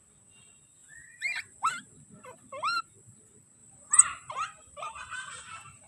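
A baby monkey giving a string of short, squeaky calls, each sliding up and then down in pitch, with a sharp click about four seconds in.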